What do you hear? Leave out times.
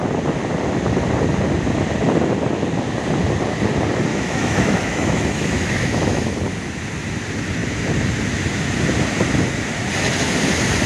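Ocean surf breaking and washing up a sandy beach, with wind buffeting the microphone.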